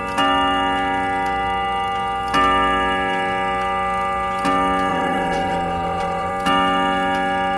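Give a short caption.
Howard Miller Jennison triple-chime wall clock striking on its chime rods.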